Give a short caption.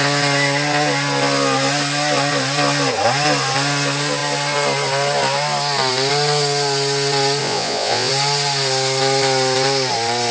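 Two-stroke chainsaw running at high speed, cutting into a coconut palm trunk.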